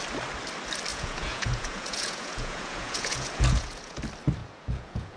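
Water sloshing and splashing beside a plastic fishing kayak over a steady rush of moving river water, with a few dull knocks on the hull in the second half.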